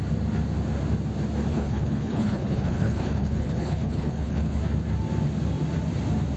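Tour boat's engine droning steadily, heard from inside the enclosed passenger cabin while the boat runs under way.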